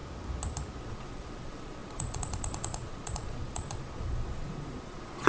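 Computer mouse clicking in quick clusters of several clicks each, as dice rolls and bets are clicked in an online craps game. A faint steady hum lies underneath.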